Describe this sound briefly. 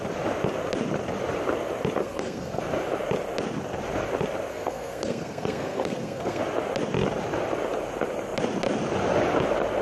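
Infinity firework cake (barrage) firing continuously.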